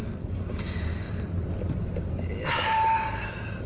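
Steady low hum of a car's engine heard inside the cabin, with a short breath from the man at the wheel about three seconds in.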